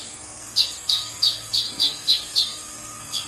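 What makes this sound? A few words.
weaver bird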